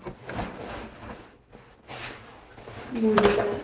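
Rustling and light knocks of a fabric cheer bag being held open and packed. A short voice sound comes about three seconds in.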